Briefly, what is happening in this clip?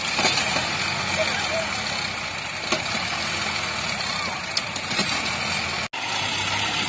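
Sonalika DI-47 RX tractor's diesel engine working hard as it pulls a fully loaded trolley.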